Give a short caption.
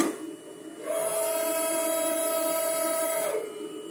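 Heng Long 1/16 scale RC M1A2 Abrams tank running on the floor.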